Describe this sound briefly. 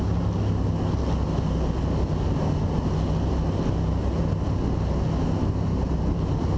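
2002 Formula 292 Fastech powerboat running at speed: a steady low engine drone under heavy wind buffeting the microphone and water rushing past the hull.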